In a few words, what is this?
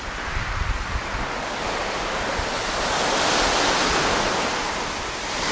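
sea waves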